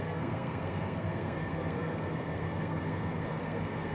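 Steady drone of a tractor engine heard from inside the cab while it pulls an anhydrous ammonia applicator across the field.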